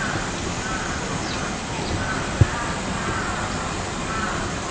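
Repeated harsh bird calls in the background, about one every two-thirds of a second, with a single low thump about two and a half seconds in.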